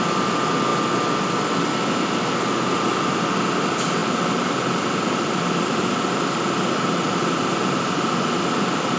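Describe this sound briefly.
NJ Transit ALP-46A electric locomotive standing at the platform with its cooling blowers running: a steady rush of air with a constant high whine on top.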